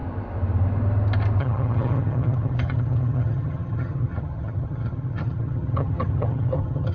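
Small metallic clicks and taps from a screwdriver and the sheet-metal chassis of a car DVD head unit being handled, a few early on and a quick cluster near the end, over a steady low hum in the background.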